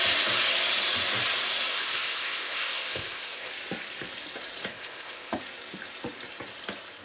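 Tomato purée poured into hot olive oil and browned garlic in an aluminium pot, sizzling loudly at first and dying down over about four seconds as it is stirred with a wooden spoon. After that, a softer sizzle with light clicks of the spoon against the pot.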